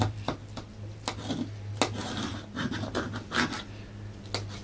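Pizza cutter scraping and crunching through a crisp pizza crust and clicking against an enamel tray in short, irregular strokes. A steady low hum sits underneath.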